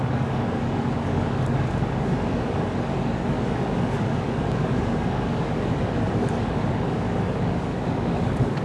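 Steady road noise inside a moving car's cabin on a wet road: tyre hiss over a low engine hum.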